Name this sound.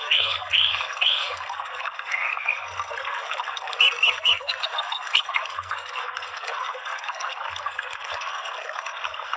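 thrush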